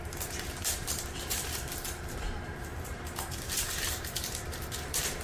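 Foil trading-card pack wrapper crinkling and cards rustling as a pack of Topps Chrome baseball cards is opened, in short scattered crackles about a second or more apart.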